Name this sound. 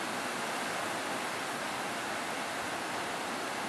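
rain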